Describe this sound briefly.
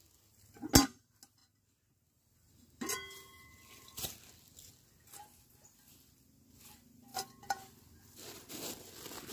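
Plastic bags rustling and crinkling while a metal cooking pot and its lid are handled and set down.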